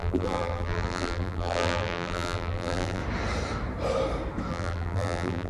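A man breathing hard in quick, heavy gasps, out of breath from a workout set on the pull-up bar.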